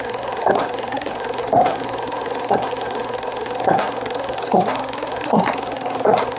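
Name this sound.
knocks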